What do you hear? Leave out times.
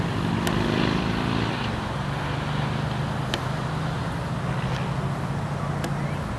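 Distant TGV high-speed train running on the line: a steady low rumble and rushing noise.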